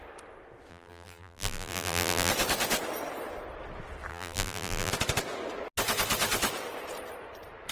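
Three bursts of rapid automatic gunfire, each a second or so long, about one and a half seconds in, about five and a half seconds in and near the end, each trailing off in a fading echo.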